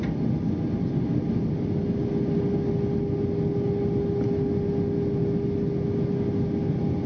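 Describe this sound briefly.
Cabin noise inside an Airbus A320-232 airliner coming in to land: a steady rush of airflow with the drone of its IAE V2500 engines, and a steady hum over the low rumble.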